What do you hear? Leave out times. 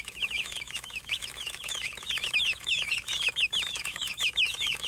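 Many baby chicks peeping continuously, a dense overlap of short, high, downward-sliding cheeps.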